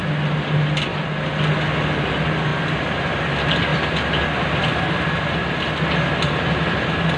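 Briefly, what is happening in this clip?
Car engine running steadily while driving, a low steady hum under a rush of wind and road noise, with scattered light clicks.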